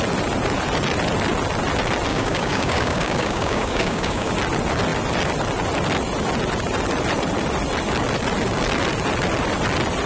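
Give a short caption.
Heavy wind buffeting a microphone held outside a moving express train, over the steady running rumble of the train at speed on the rails. The level stays even throughout.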